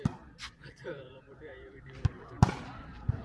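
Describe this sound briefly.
Volleyball being struck during a rally: a dozen or so sharp slaps and knocks at irregular intervals.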